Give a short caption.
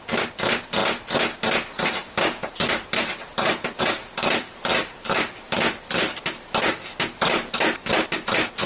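Kitchen knife chopping a green onion on a stainless steel cutting board.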